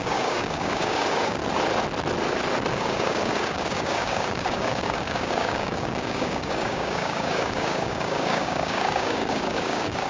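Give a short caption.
Eurocopter EC135 twin-turbine rescue helicopter hovering low and setting down on its landing pad.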